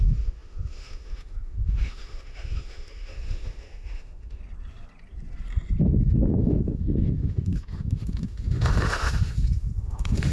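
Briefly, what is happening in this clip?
Water splashing and sloshing at the side of a kayak as a hooked bass is brought in, mixed with rumbling rubs of a sleeve against the camera microphone.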